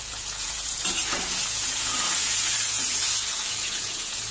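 Paneer cubes sizzling steadily in hot oil in a steel kadhai, with a steel slotted spoon knocking and scraping against the pan about a second in as the golden-fried cubes are scooped out.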